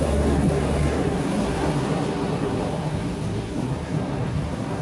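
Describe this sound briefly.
Outdoor background noise with traffic and faint distant voices.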